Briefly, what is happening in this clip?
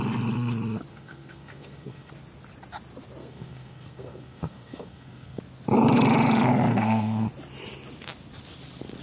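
Small black-and-white Chihuahua-mix dog snarling with bared teeth.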